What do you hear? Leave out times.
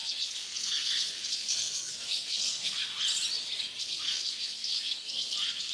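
Birds chirping continuously, many short high calls overlapping in a busy chatter.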